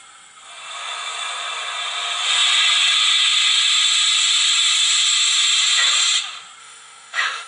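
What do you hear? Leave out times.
Sound-fitted model NER Class O steam locomotive (YouChoos sound decoder) giving a long steam hiss that stops suddenly.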